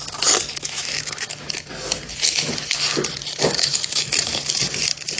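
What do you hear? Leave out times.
Clear sticky tape being pulled off a dispenser roll and torn, with paper being handled and crinkled.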